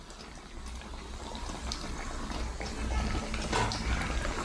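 Vadas deep-frying in a kadai of hot oil: a dense sizzling and bubbling that grows louder, with a couple of sharp clicks in the second half.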